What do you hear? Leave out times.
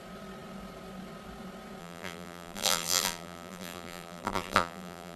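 A steady machine hum with a few short clinks and taps of hands and garnish against a steel serving platter.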